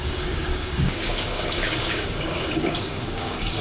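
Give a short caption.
Hot cooking water poured from a steel saucepan of boiled chicken breasts into a kitchen sink: a steady rush of water.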